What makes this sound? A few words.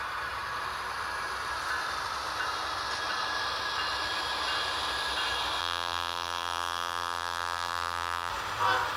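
model train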